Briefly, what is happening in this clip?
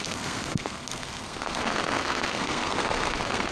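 Wood campfire burning, a steady crackling hiss with scattered sharp pops.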